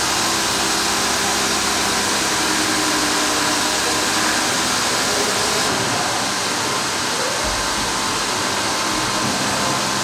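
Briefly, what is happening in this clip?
Intermac Master 45 Plus five-axis CNC stone work centre milling a stone block with a water-cooled tool. The spindle and cutting noise is steady, with a hiss of water spray, and the low hum under it shifts a few times.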